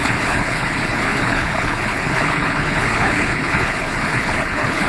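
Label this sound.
subway train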